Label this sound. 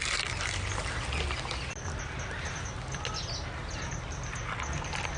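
bone cracking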